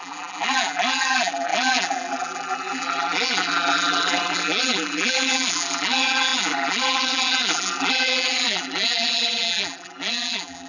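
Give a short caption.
OFNA radio-controlled truck's small nitro engine, revved up and let back down again and again in quick throttle bursts as it is driven, its pitch climbing and falling with each burst.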